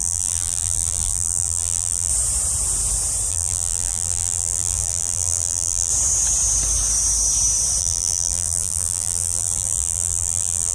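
Steady, high-pitched chorus of insects in the grove, unbroken throughout, with a second slightly lower insect note joining for a couple of seconds near the middle. A faint low rumble lies underneath.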